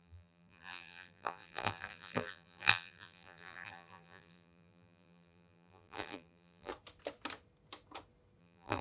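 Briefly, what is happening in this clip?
Light clicks and knocks of kitchen handling, with a capsule coffee machine's lever shut with two firm clunks.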